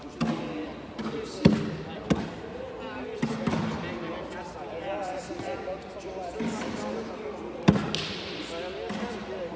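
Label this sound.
cornhole bags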